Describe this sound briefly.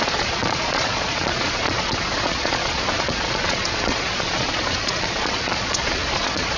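Steady rain falling on forest leaves, with many separate drops tapping sharply close by.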